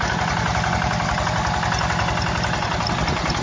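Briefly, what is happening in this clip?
Single-cylinder diesel engines of two-wheel hand tractors running steadily under load while working a flooded rice paddy.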